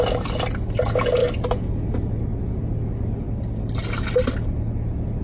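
Water poured from a plastic bottle into a plastic cup, running for about two seconds, then a shorter pour about three and a half seconds in. A steady low hum sits underneath.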